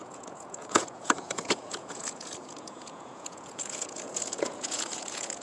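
Cardboard packaging clicking a few times about a second in, then a small clear plastic bag crinkling as it is pulled open.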